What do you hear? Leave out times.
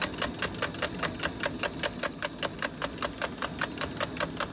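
Eggs being beaten with a plastic spoon in a steel jug.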